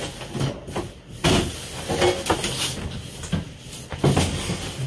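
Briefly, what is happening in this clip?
Knocks, bumps and rustling as a man climbs down and out of a cramped home-built trike through the opening in its floor.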